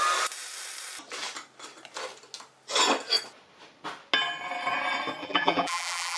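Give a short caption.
Hand deburring tool scraping around the edge of a drilled hole in a steel plate, a fast steady rasping.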